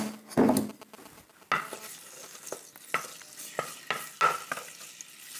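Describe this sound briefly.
Grated garlic sizzling in hot oil in an earthenware tajine, while a wooden spoon stirs it, scraping and knocking against the clay dish several times.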